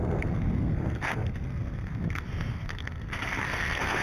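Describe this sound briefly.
Mountain bike rolling downhill on a rough, muddy track: wind buffeting the camera microphone and tyre rumble build up as speed picks up, with a few sharp knocks over bumps.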